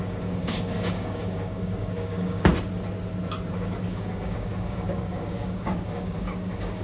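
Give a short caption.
Steady low hum of running bakery machinery.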